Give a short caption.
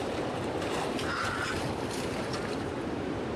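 A fast-flowing river rushing over a cobble bed, a steady noise.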